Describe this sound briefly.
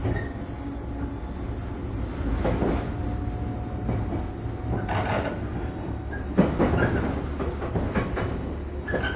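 Inside a JR 115-series electric train's motor car, running.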